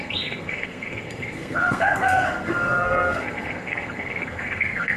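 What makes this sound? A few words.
lovebird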